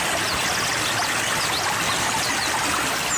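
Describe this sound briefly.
Steady rush of a flowing stream, with many small birds chirping and twittering over it: short high calls and brief trills scattered throughout.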